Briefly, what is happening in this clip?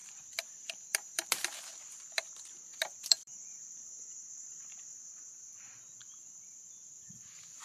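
Insects droning steadily on one high pitch.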